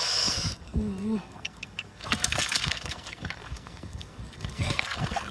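Hands splashing and sloshing in shallow muddy water while grabbing catfish by hand, in several short bursts of splashing.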